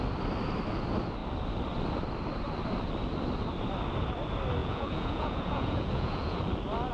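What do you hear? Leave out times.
Strong wind buffeting the camera's microphone during a tandem parachute jump. It is a loud, steady rush, with a thin high whistle over it.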